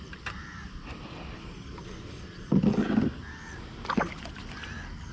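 A crow cawing: one harsh call about three seconds in and a shorter one about a second later.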